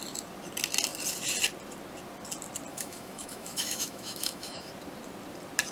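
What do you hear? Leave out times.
Small scissors snipping paper, faint.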